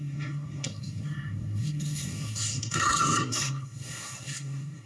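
Handling noises of soldering tools on a bench: light rustling, then about three seconds in a short, loud metallic clink with a brief ring, over a steady low hum.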